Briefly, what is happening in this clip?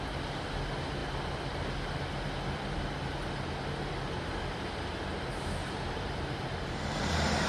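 Diesel multiple unit engines running steadily under a station roof.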